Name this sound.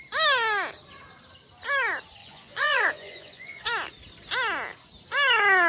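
kitten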